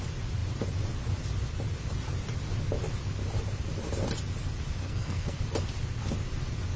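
Paper handling: a few faint taps and rustles as paper cut-outs are picked up and pressed into place on a craft mat, over a steady low hum.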